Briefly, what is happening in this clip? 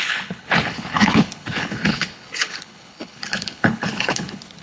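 Footsteps on gravel.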